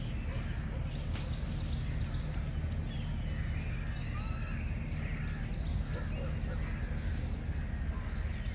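Many short chirps and calls, with a steady low rumble beneath.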